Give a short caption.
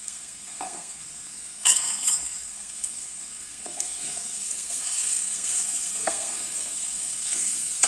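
Wooden spatula stirring and tossing boiled rice-ball pieces through spiced oil in an aluminium kadai.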